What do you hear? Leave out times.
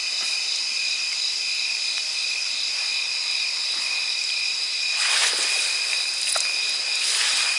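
A chorus of night insects trilling steadily in several high, even tones, with scattered sharp pops from a wood campfire.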